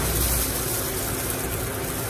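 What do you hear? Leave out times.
Spring rolls deep-frying in hot oil, a steady sizzle, with a constant low hum underneath.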